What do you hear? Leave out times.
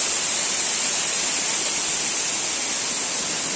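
Water of a tiered waterfall pouring over rock ledges into pools, a steady rushing with an even high hiss above it.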